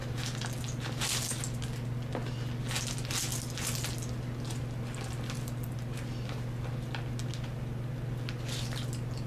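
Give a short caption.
Catalina macaw rummaging through a large plastic bowl of nuts, with nuts and shells clicking and clattering against the bowl and spilling out in irregular bursts. A steady low hum lies underneath.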